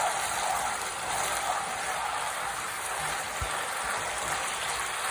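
Spaghetti sizzling in a pan of olive oil and starchy pasta water, a steady hiss as it is tossed with tongs while it finishes cooking in the pan.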